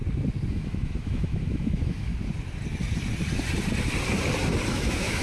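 Wind buffeting the microphone with a low, rough rumble. From about halfway a hissing rush of surf on the rocks swells up, and all sound cuts off suddenly near the end.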